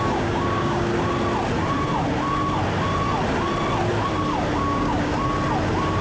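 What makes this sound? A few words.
siren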